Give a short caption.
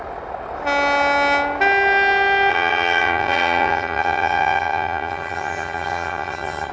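Heritage diesel locomotives, a Class 37 leading, working hard under power as they approach, their engine noise building.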